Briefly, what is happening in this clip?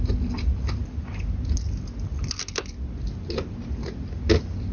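Close-miked mouth sounds of eating rice with fried shrimp and sambal matah by hand: chewing and crunching with many small wet clicks throughout.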